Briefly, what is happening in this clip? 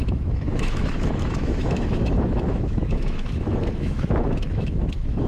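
Mountain bike descending fast over a dry dirt and gravel trail: heavy wind rush on the microphone over tyre roar, with the bike rattling and knocking over bumps throughout.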